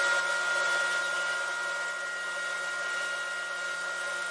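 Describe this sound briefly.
Table-mounted router running at speed with a steady, high-pitched whine while a workpiece is fed past the bit.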